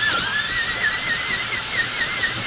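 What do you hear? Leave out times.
A dental drill whines steadily while grinding down a high spot on the bridge marked by blue articulating paper, to even out the bite. Its pitch wavers as it bears on the tooth.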